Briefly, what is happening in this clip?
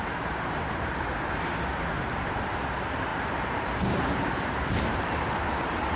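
City street ambience: a steady rumble of traffic.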